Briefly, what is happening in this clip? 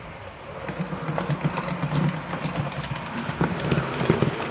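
Model train running past close by: a rolling hum with a dense run of small clicks from the wheels on the track.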